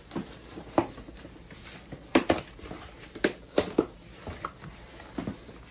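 Cardboard shipping box being opened by hand: a series of short scrapes, taps and rustles as the flaps are pulled back, loudest about two and a half and three and a half seconds in.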